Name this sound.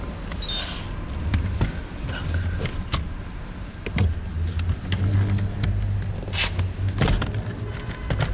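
cordless drill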